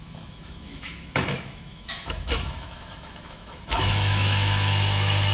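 Straight-knife fabric cutting machine's electric motor switched on at the wall, starting abruptly about three and a half seconds in and running with a steady low hum. Before it, two faint knocks in a quiet room.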